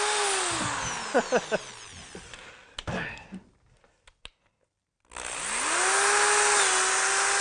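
Corded electric drill spinning an ear of corn on its bit, its motor whine with a rushing hiss. The whine falls in pitch and fades over the first few seconds, stops, then starts again about five seconds in, rising in pitch and running steady.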